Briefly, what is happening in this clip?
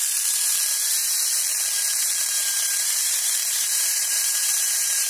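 Electric angle grinder fitted with a chainsaw adapter, its chain cutting through a log.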